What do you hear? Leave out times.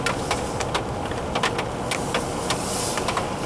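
Scattered raindrops tapping on the car at irregular intervals, heard faintly from inside the cabin over a low steady background.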